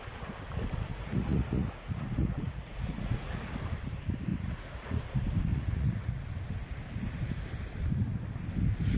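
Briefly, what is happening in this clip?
Wind buffeting the phone's microphone in uneven gusts, with small waves washing at the shoreline underneath.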